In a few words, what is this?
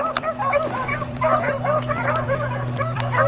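beagle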